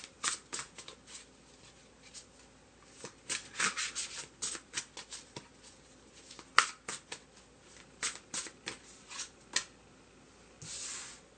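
A deck of tarot cards being shuffled by hand: quick, irregular snaps and flicks of cards against each other. Near the end a longer swish as a card is drawn and laid on the table.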